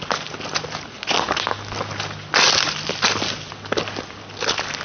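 Footsteps of hikers walking on a dirt forest trail, an uneven step about every second.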